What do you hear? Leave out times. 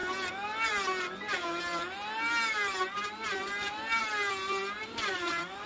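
Electric hand planer running as it cuts wood.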